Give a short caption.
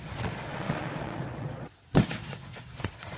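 Aerial firework shells bursting: about nine sharp bangs, several in quick pairs, with a crackling hiss between them.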